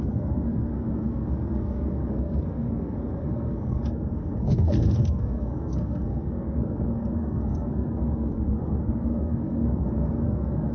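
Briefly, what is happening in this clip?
Steady low engine and tyre rumble heard inside a car's cabin while driving.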